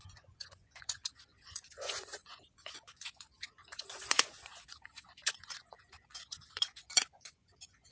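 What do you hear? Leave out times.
Close-up eating sounds: a metal spoon clicking and scraping against a ceramic plate of chicken rice porridge, with wet chewing and mouth sounds between the many short, scattered clicks. A few dull low bumps come through in places.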